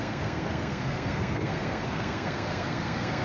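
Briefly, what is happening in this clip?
Street traffic: cars and a city bus passing with engine and tyre noise.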